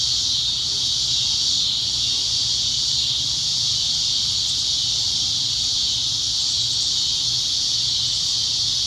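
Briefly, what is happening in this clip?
Steady, unbroken high-pitched insect chorus of the cricket kind, over a faint low hum.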